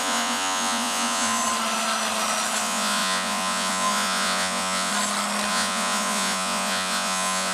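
Die grinder with a ball-shaped abrasive stone running steadily as it grinds the intake bowl of a cast-iron 289 small-block Ford cylinder head, radiusing the port into the valve seat. A steady hum sits over a dense grinding hiss.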